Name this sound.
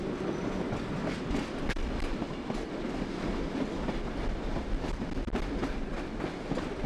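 train whistle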